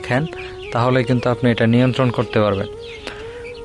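Tiger chicken flock clucking and calling, with a man's voice speaking briefly over them. A thin, steady drawn-out tone runs underneath and is left on its own for the last second or so.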